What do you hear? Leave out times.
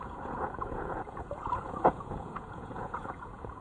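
Underwater sound of shallow sea water heard through a submerged camera.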